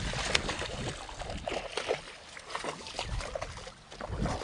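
Choppy sea water lapping and splashing, with wind rumbling on the microphone in a few low swells and scattered small clicks.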